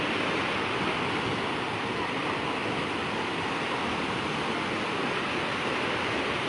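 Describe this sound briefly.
Swollen, fast-flowing flood river running in a steady rush of water noise, its muddy current churning into white standing waves.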